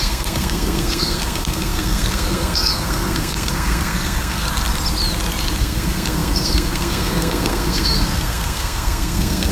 Soundscapes > Nature
Cows and sheep , hungry !!!